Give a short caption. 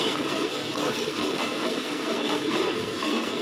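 Thin almond paste and sugar syrup being stirred with a metal spoon in a brass pan: a steady wet sloshing with light scrapes of the spoon against the pan as the mixture cooks down.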